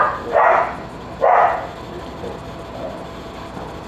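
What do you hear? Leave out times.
Dog barking in short bursts.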